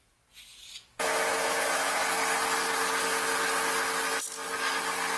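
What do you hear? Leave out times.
Electric disc sander grinding the flat of a steel axe head: a few faint rustles.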